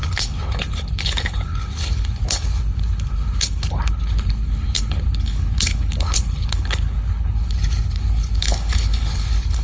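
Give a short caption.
Dry sticks and branches being handled and snapped: irregular sharp cracks, about eight over the stretch, over a steady low rumble.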